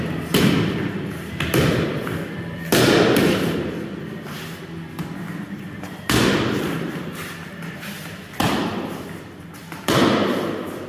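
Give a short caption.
Training swords striking shields and fighters during sword-and-shield sparring: about eight sharp thuds at irregular intervals.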